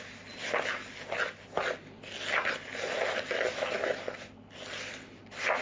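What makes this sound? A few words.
mixing bowl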